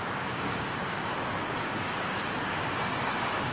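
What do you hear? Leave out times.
City street traffic: a steady rush of passing vehicles' tyres and engines.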